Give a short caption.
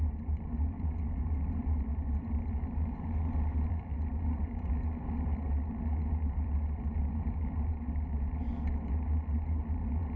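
Steady heavy wind rumble on the microphone of a moving bike, with tyre and road noise underneath and a few faint clicks.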